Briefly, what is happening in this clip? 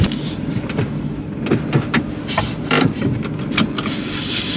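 Inside a Daihatsu Ayla 1.0 X CVT.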